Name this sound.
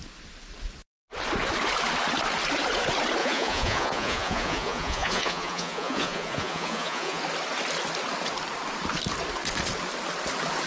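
creek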